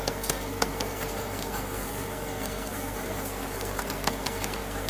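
Stylus scratching and tapping lightly on a writing tablet as a short phrase is handwritten, a few faint clicks over a steady low electrical hum.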